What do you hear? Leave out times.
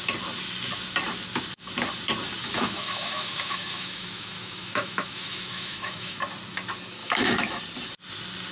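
Chopped onion sizzling in hot oil in a frying pan while a wooden spatula stirs it, with many short taps and scrapes of the spatula against the pan over a steady hiss.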